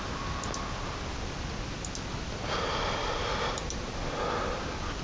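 Computer mouse clicks: a single click, then two quick double clicks about two and four seconds in, over a steady background hiss.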